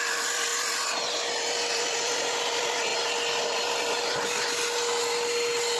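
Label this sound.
vacuum cleaner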